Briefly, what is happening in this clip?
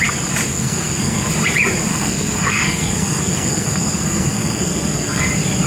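Steady high-pitched insect drone with a few short bird chirps scattered through it, over a low steady rumble.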